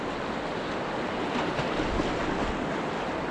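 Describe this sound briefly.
Rushing white water of a shallow river rapid around a moving kayak, steady throughout, with wind buffeting the microphone and a few short splashes or knocks from the paddle.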